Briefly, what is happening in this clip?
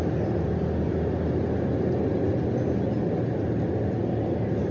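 Steady, loud rumble of a jet airliner heard from inside the passenger cabin while it rolls along the ground: engine noise mixed with wheel and airframe rumble.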